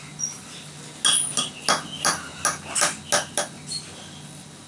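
A table knife clinking against a porcelain dish while sawing through a sponge roll cake: about eight light clicks, roughly three a second, starting about a second in and stopping a little past the middle.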